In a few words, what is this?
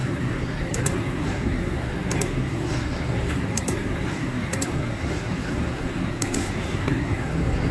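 computer mouse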